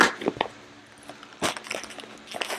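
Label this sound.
plastic bag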